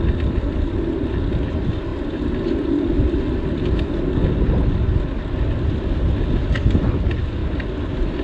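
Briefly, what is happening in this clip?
Wind on the microphone and road rumble while riding a bicycle, steady throughout.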